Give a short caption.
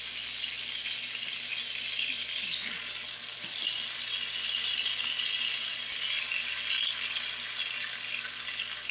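Butter sizzling as it melts and fries in a hot nonstick frying pan.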